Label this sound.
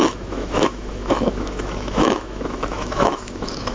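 ice crunching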